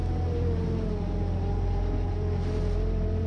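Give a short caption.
Fishing boat's engine and deck machinery running: a steady drone with a higher note that wavers up and down in pitch.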